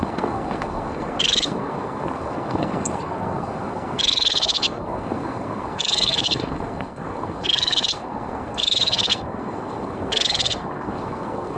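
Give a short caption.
Crested tit calling.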